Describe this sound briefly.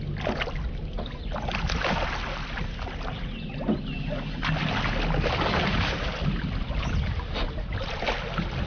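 A striped bass being landed with a net at the side of a boat.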